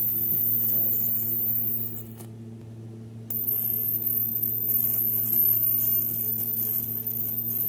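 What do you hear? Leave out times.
Homemade plasma lighter, a high-voltage arc from CCFL inverter transformers, hissing across its spark gap with a steady high-pitched whine.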